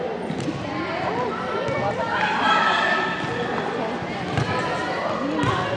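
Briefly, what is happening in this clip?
Girls' voices calling out and chatting across a large gym, with a few scattered thuds of volleyballs being hit and bouncing on the hardwood court.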